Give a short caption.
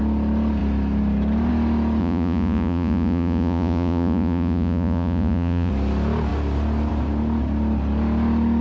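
Can-Am ATV engine running steadily at a fairly constant speed, heard close up, its pitch stepping up and down only slightly a few times.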